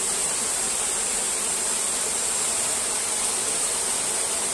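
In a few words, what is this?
river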